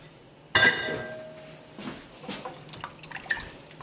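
A sharp clink that rings briefly about a second in, then a wooden spoon stirring thin stock and vegetables in a stainless steel pot: liquid sloshing and dripping with small knocks.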